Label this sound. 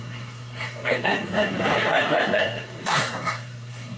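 laughter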